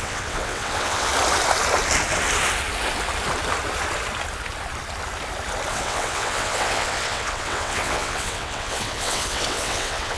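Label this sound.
waves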